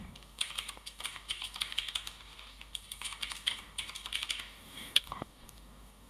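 Computer keyboard typing in several quick runs of keystrokes as a password is entered, followed near the end by one sharper, louder click.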